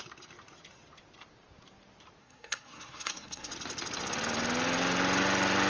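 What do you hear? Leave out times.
Briggs & Stratton Quantum walk-behind lawn mower engine cold-started on the choke without starting fluid: a few sharp clicks.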